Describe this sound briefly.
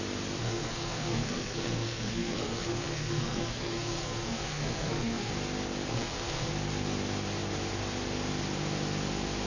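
Steady hiss from the audio track of a VHS tape over a silent warning card, with a low mains hum and a thin high whine running through it.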